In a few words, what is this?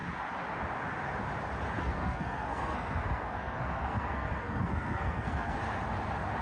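train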